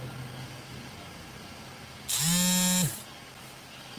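A phone's vibration motor buzzes once, a little under a second long, about two seconds in. Its pitch slides up as the motor spins up and drops as it stops. The buzz signals an incoming WhatsApp voice call.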